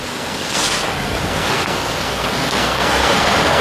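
Steady hiss of microphone and room noise, slowly growing louder, with a couple of faint clicks.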